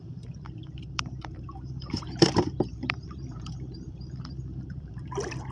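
Water sloshing against a small wooden outrigger boat, with small clicks from handling a hand fishing line and a steady low hum underneath. A brief louder swish comes a little under two and a half seconds in.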